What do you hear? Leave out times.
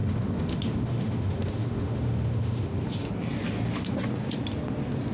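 Cats crunching dry kibble: a steady scatter of small crisp crunches and clicks.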